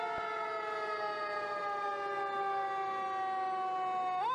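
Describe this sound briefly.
Fire engine siren wailing. Its pitch slowly falls.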